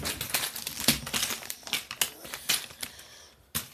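Rapid clicking and rattling of small plastic Lego pieces being handled close to the microphone, busiest in the first three seconds, with a single sharp click near the end.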